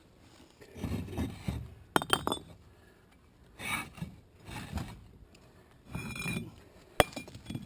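Concrete pavers being lifted and shifted off a stack by hand, scraping and clinking against one another in several bursts, with a few sharp knocks.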